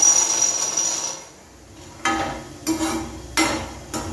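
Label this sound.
peanuts in pan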